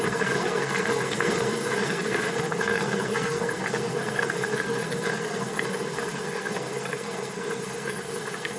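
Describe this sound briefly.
Stainless steel electric kettle at the boil.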